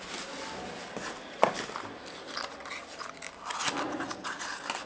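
Small plastic component bags and packaging rustling and crinkling as they are handled, with one sharp click about one and a half seconds in.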